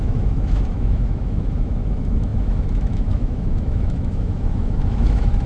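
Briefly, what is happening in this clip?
Steady low rumble of engine and road noise heard inside the cab of a motorhome on the move.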